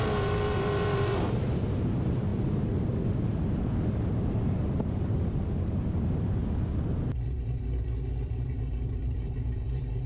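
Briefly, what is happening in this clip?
Supercharged 392 Hemi V8 in a RAM pickup making a drag-strip pass. It runs steadily at the line.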